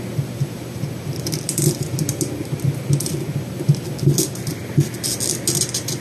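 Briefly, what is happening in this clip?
Soldering iron and wire being worked on a lithium-ion battery pack's BMS connection: faint scattered clicks and light taps.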